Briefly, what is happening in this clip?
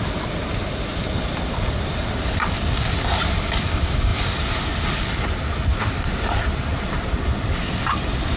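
Onions and curry leaves frying in hot coconut oil.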